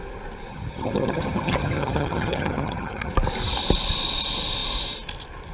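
A scuba diver breathing through a regulator underwater: a bubbling exhale gurgles for about two seconds, then an inhale hiss with a thin steady whistle follows. Two sharp knocks sound in the middle.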